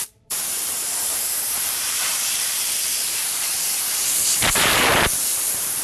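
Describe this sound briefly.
Compressed air hissing from a blow-gun nozzle, blowing dust out of a desktop computer case: four short blasts.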